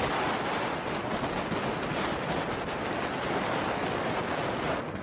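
Strong wind blowing across the microphone, a loud, steady rushing noise.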